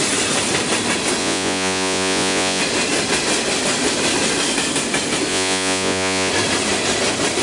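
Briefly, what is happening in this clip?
Freight cars of a CN freight train rolling past: a steady rumble of steel wheels on the rails with a continuous clatter of wheels over the track.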